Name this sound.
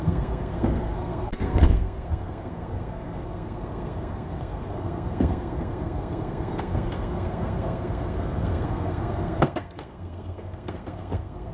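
kittens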